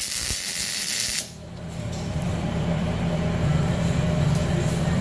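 MIG welder arc crackling steadily on steel tubing, cutting off abruptly about a second in. After it, a steady low hum.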